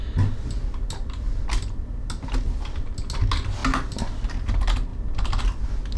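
Computer keyboard and mouse clicks: scattered keystrokes and clicks at uneven intervals, over a faint low hum.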